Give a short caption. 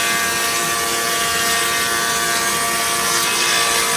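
Wood molder running steadily as it cuts a board into trim molding.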